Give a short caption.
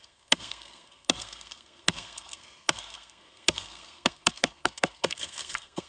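Fiskars Norden N10 axe chopping into a standing dead tree to fell it.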